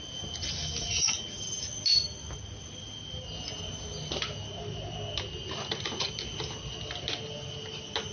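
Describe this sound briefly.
Metal tools and engine parts clinking and knocking on an opened Honda Supra Fit motorcycle crankcase as the gearbox shafts are worked by hand with pliers.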